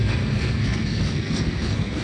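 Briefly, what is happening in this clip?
Freight train's tank cars and container flatcars rolling past, loud and steady.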